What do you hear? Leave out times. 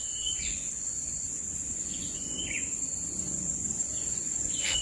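Steady high-pitched insect drone.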